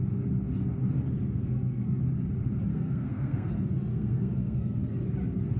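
Steady rumble of a car driving on a highway, from dashcam driving footage played through classroom speakers, giving it a boomy, roomy sound.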